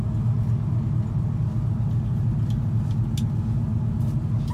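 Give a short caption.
Small-block Chevy V8 in a 1977 Chevrolet C10, breathing through new headers and Flowmaster Hushpower HP-2 mufflers, heard from inside the cab.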